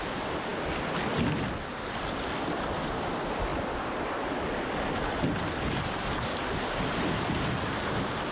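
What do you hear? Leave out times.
Whitewater rapids rushing steadily around a canoe running through them: a continuous roar of churning river water, with wind buffeting the microphone.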